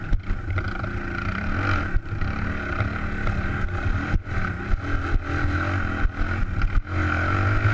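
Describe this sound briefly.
Suzuki DR200 dirt bike's single-cylinder four-stroke engine running under riding load on a rough trail, its pitch rising and falling with the throttle. Frequent knocks and rattles from the bike jolting over rocks and ruts.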